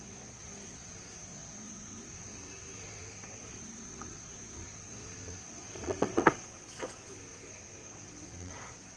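Steady high chirring of insects in the background, with a quick run of four or five sharp clicks about five and a half seconds in and one more just after, as the fan's plastic grille and blade are handled.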